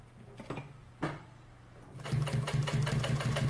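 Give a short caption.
Chandler TDU N62 walking foot industrial sewing machine, built by Nakajima: a low steady motor hum and a couple of clicks.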